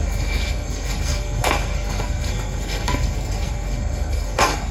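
Badminton rackets striking a shuttlecock during a doubles rally: three sharp hits about a second and a half apart, the last one the loudest.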